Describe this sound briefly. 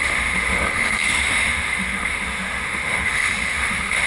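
Ice hockey play: skate blades scraping and carving on the ice, broken by sharp clacks of sticks and puck.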